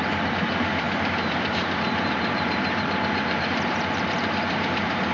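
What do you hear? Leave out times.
Diesel-electric locomotives, a GE unit among them, working hard under throttle as a coal train gets under way.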